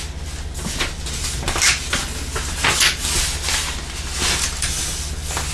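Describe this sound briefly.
Paper pages of a model kit's instruction booklet being turned and rustled by hand, in a series of separate crinkles, over a faint steady low hum.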